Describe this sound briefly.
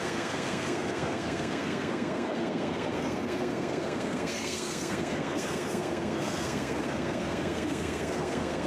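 Freight train of covered grain hopper cars rolling past close by: a continuous loud rumble and clatter of steel wheels on the rails, with some sharp high squeals now and then.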